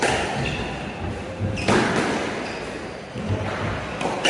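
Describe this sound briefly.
Squash rally.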